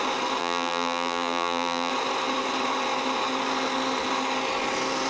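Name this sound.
blender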